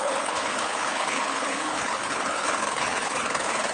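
Lionel Pennsylvania Flyer Lion Chief O-gauge electric train set running around its track, a steady rushing rumble of the locomotive and cars rolling along the rails.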